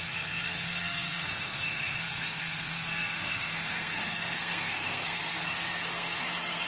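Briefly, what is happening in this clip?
Magnetic-base drill boring through steel plate, its motor running steadily under load.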